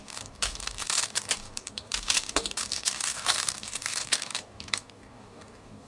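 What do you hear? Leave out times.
A stack of trading cards being handled and flipped through by hand.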